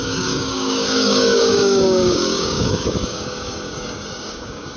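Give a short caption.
Radio-controlled La-7 warbird model's Moki S180 five-cylinder radial engine on a fly-by pass.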